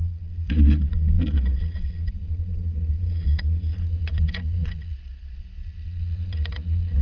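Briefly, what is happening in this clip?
Underwater sound heard through a GoPro's housing as the camera swings on its drop line over a reef: a steady low rumble of water moving past the housing, a faint hum, and several clusters of sharp clicks and knocks.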